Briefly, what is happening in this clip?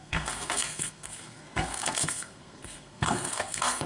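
Card stock pieces being handled and an adhesive tape runner drawn across paper in about half a dozen short, scratchy strokes.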